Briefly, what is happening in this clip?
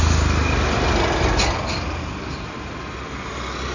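A road vehicle passing close by.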